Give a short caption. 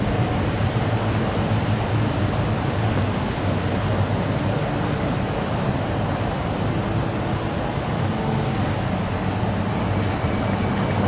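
Steady, even rushing background noise of an underground metro station concourse, with a low hum underneath.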